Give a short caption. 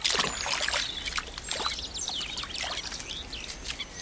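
Small splashes, drips and clicks of water and wet plant stems as great crested grebes work water weed into their floating nest.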